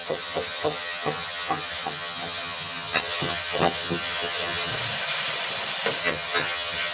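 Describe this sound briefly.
Chopped tomatoes sizzling in hot oil with browned onion, garlic and ginger in a kadai, while a metal spatula scrapes and knocks against the pan in scattered strokes.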